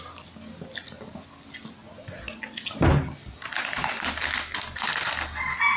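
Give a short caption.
Shih Tzu crunching crackers.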